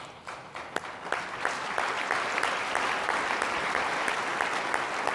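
Audience applauding, starting about half a second in and holding steady. One clapper's sharp claps stand out about three times a second.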